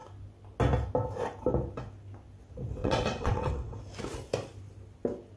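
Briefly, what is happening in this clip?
Tefal nonstick frying pans knocking and clattering against each other and the glass hob as one pan is turned over onto the other to flip the cake. There are several irregular knocks.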